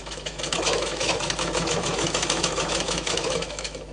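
Household sewing machine stitching a seam: a rapid, steady run of needle strokes that starts about half a second in and stops just before the end.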